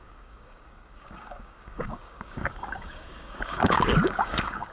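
Sea waves surging and splashing, building to a loud crash about four seconds in.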